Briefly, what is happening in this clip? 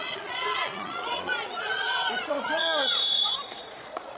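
Sideline spectators shouting and cheering during a youth tackle football play, many voices overlapping.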